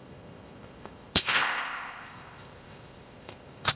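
A single .22 LR shot from a Ruger American bolt-action rifle about a second in, its report trailing off over about a second. Two sharp clicks follow near the end.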